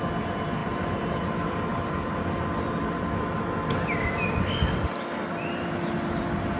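DSB ER (IR4) electric trainset standing at the platform with its doors unlocked, its onboard equipment giving a steady hum over a low rumble. A few bird chirps come in about halfway through.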